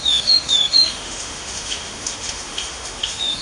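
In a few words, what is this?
bird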